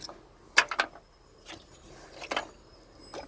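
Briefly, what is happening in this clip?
Scattered clicks, knocks and small rattles as a hand rummages inside the wet, gutted metal casing of a salvaged parking ticket machine, moving its loose internal parts and keypad. The knocks come at irregular intervals.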